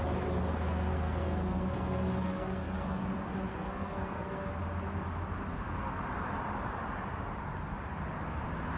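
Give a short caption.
Street traffic on wet pavement: a continuous hiss of tyres.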